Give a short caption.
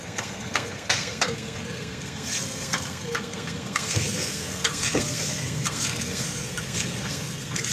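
Egg frying in oil on a flat griddle: a steady sizzle with scattered sharp clicks and pops throughout.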